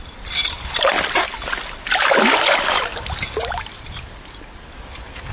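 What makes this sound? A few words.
fish splashing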